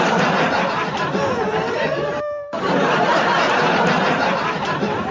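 A crowd laughing and chattering, many voices at once. It cuts out briefly about two seconds in and starts again, as a played sound clip would.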